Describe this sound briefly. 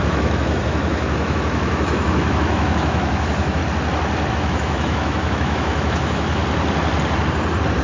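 Vishal Brisk combine harvester running at working speed in a rice paddy, its engine and threshing machinery making a loud, steady mechanical din.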